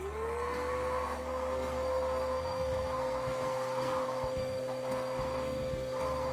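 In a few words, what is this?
vacuum cleaner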